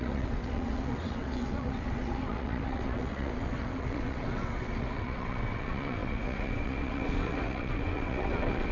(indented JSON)
{
  "title": "Taipei, Taiwan - Take the MRT",
  "date": "2012-12-05 20:56:00",
  "latitude": "25.08",
  "longitude": "121.52",
  "altitude": "13",
  "timezone": "Asia/Taipei"
}